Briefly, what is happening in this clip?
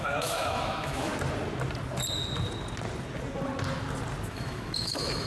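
A basketball bouncing on a wooden indoor court during a game, with players' voices calling out, in the reverberant sound of a large sports hall.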